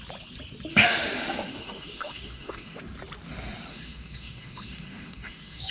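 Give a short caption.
Water splashing and dripping as a fine gill net is drawn up and small fish are picked from it by hand in shallow stream water.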